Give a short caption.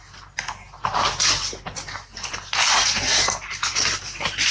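Dry fallen leaves crackling and rustling in irregular bursts as macaques shift and move on them.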